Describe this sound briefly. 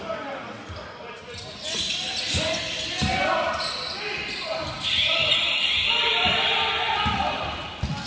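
Live basketball game sound in a gym: the ball bouncing on the hardwood court and players' and spectators' voices echoing in the hall.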